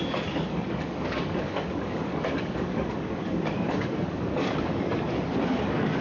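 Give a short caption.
Passenger train cars rolling slowly past, wheels clicking and clanking over the rail joints.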